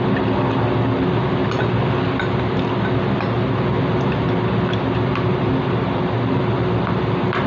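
Close-up eating sounds: chewing chicken feet in sauce with scattered small clicks, and metal chopsticks tapping the food containers, the sharpest tap near the end. A steady hiss and low hum run underneath.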